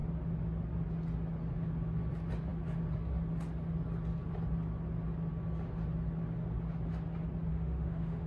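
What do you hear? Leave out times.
A steady low hum throughout, with scattered light clicks and knocks as cardboard packaging and a pistol-style CO2 launcher are handled on a desk.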